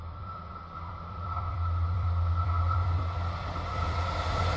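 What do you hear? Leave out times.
The etSETOra tourist train, a two-car diesel railcar, approaches and passes close by.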